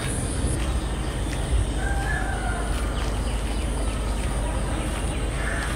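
A few short, spaced-out bird calls over a steady low background rumble.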